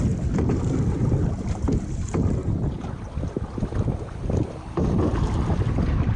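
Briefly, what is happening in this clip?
Wind buffeting the microphone over choppy water, with irregular knocks and clunks from an oar and a paddle working an aluminium rowboat.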